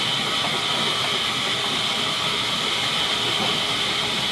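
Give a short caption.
Large belt-driven sawmill band saw running with a steady high hiss while a slab of banyan wood is fed through it.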